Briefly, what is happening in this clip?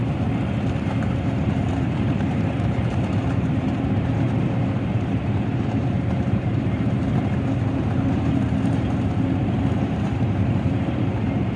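Caterpillar backhoe loader's diesel engine running steadily under working load, a constant low hum as the loader lifts and carries concrete barriers.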